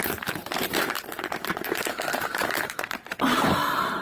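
Foil blind-bag packet crinkling and crackling as it is handled and torn open by hand, with a smoother tearing rustle about three and a half seconds in before the sound dies away.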